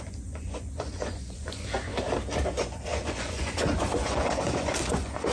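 A cardboard gift box being opened by hand: scattered taps, scrapes and rustles as the flaps are worked loose, busier in the second half, with one sharp click near the end.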